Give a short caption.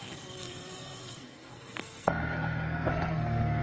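Land Rover Discovery 3's TDV6 diesel engine running at crawling speed, with stones crunching and popping under the tyres on a loose gravel mountain track.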